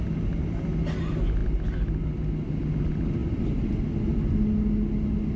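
Boeing 737-300's CFM56 jet engines heard from inside the cabin as a steady low rumble and drone while the aircraft rolls on the ground. The drone's pitch steps up and it grows a little louder about four and a half seconds in, with a brief rattle about a second in.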